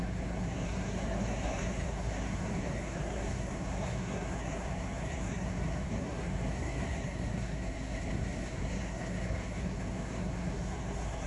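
Lawn mower engine running loud and steady at one constant speed.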